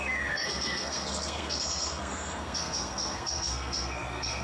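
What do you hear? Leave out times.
Birdsong: scattered short chirps that rise and fall in pitch, over a steady high chirping that comes in quick repeated trills like insects, with a faint low hum beneath.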